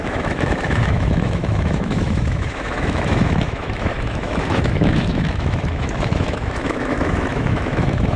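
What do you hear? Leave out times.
Wind rumbling on the microphone in uneven gusts over the rolling noise of an e-mountain bike's tyres on a rough trail, with a few faint knocks from the bike.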